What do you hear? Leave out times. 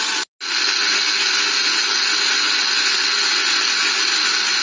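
Electric mixer-grinder running at full speed, grinding dry-roasted whole spices into biryani masala powder.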